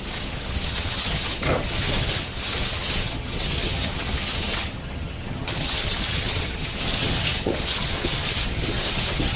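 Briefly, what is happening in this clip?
Paint roller on an extension pole being rolled across a ceiling, a crackling hiss that swells and fades with each stroke, with a few light knocks in between.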